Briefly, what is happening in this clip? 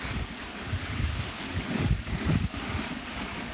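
Steady rushing hiss of a sledge sliding fast down a packed-snow track, with wind buffeting the phone's microphone in irregular low gusts.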